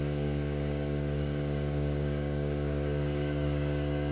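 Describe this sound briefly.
Boat motor running at a steady, unchanging speed while the boat cruises along, a constant drone.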